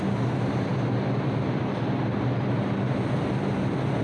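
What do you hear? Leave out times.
New York City subway train running at speed: a steady, loud rumble of wheels on rail with a constant low hum.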